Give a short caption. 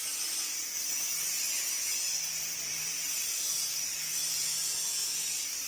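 Angle grinder cutting into a steel railing pipe: a steady high-pitched grinding that eases off briefly a few times.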